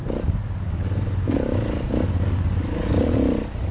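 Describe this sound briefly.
Off-road motorcycle engine running on a dirt trail, its note rising and falling with the throttle, over a steady wind hiss on the microphone.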